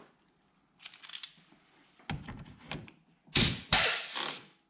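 Pneumatic pop-rivet gun setting a rivet through a plastic side skirt: a few light clicks, then from about two seconds in short bursts of the tool cycling, the loudest two near the end.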